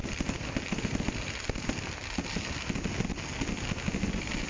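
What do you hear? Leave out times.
Kerala temple fireworks (vedikkettu) going off in a dense, continuous barrage of rapid firecracker bangs and crackling, loud throughout.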